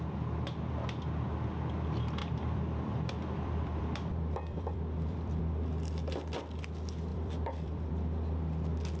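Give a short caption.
Kitchen knife chopping garlic on a cutting board: scattered cuts.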